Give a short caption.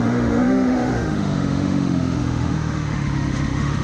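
Motocross dirt bike engine being ridden hard, the revs rising and falling again and again as the throttle is opened and rolled off through the gears and corners.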